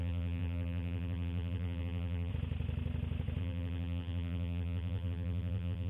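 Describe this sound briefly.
Harley-Davidson Sportster Forty-Eight's air-cooled 1200 cc V-twin running steadily as the bike pulls away and rides down the street at low speed.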